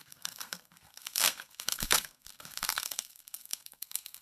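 Scissors cutting and hands ripping through thick layers of plastic packing tape wrapped around a parcel: irregular crinkling, snipping and tearing.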